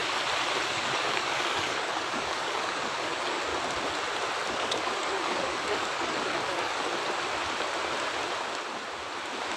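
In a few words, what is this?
rain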